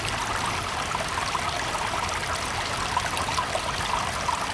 龍泉溪, Changhua City - Small streams
Small streams, Traffic sound
Zoom H2n MS+XY
Changhua City, Changhua County, Taiwan, 15 February